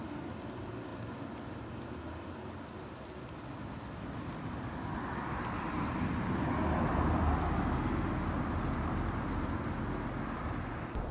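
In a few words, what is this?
rain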